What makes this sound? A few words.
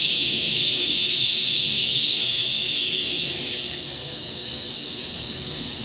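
insects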